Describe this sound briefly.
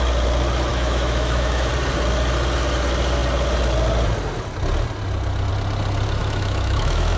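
T-40 tractor's air-cooled diesel engine running.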